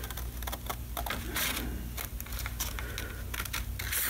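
Scissors cutting through a sheet of paper: a string of faint, irregular snips, about two or three a second.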